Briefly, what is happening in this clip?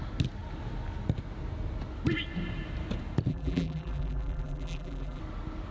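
Footballs kicked hard and stopped by goalkeepers in a shooting drill: a string of sharp thuds at irregular intervals.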